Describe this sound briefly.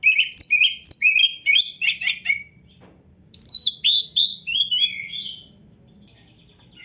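Black-breasted Oriental magpie-robin (kacer) singing loudly in bursts of varied, fast whistled phrases with short pauses between them.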